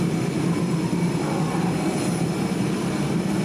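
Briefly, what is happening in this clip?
R142 subway train pulling out of the station into the tunnel: a steady loud rumble of wheels and motors.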